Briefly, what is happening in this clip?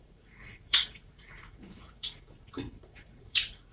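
Close-miked eating sounds: irregular wet smacks and clicks of lips and mouths chewing.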